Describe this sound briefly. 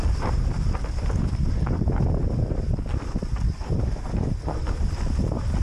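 Wind buffeting a helmet-mounted camera's microphone on a fast mountain-bike descent, over the heavy rumble of tyres on a loose dirt trail. Frequent knocks and clatter come from the Orbea Rallon's frame and components as it rides over rough ground.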